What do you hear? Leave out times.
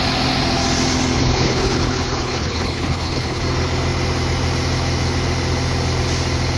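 CAF-built NI Railways Class 4000 diesel multiple unit standing and idling, its underfloor diesel engines giving a steady low hum.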